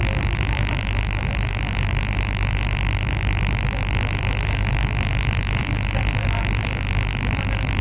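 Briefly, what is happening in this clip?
Steady low rumble and running noise of a TCDD regional passenger train, heard on board, holding an even level throughout.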